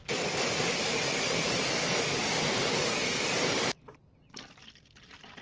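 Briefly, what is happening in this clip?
Pressure washer spraying.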